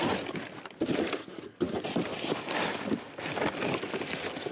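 Plastic wrapping, bubble wrap and cardboard crinkling and rustling as a hand rummages through a box of packaged items and books, in a few loud bouts.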